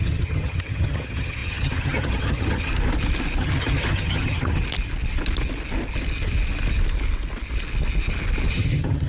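Mountain bike rolling over rough grass and dirt, with its frame and parts rattling and occasional sharp clicks, over a low rumble of wind on the microphone.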